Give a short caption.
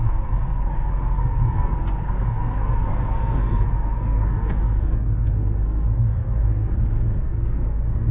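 Car on the move: steady engine and road rumble.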